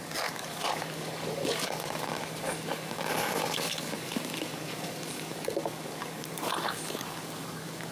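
Irregular crunching and rustling with scattered sharp clicks, over a faint steady hum.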